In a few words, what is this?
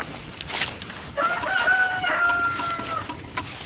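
rooster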